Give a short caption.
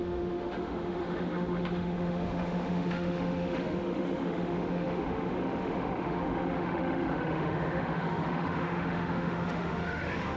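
Suspended roller coaster climbing its lift hill: a steady mechanical hum from the lift drive.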